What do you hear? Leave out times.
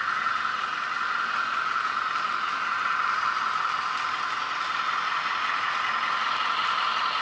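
A model railway's diesel locomotive sound running steadily, with a rattling, clattering running noise.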